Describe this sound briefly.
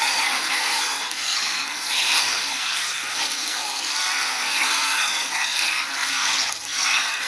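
Hand milking a cow.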